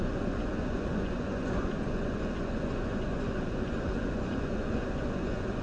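Steady low rumble of vehicle and road noise picked up by a dashcam inside a car, with no distinct impacts or horns.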